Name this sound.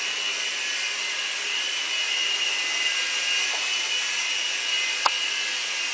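RC helicopter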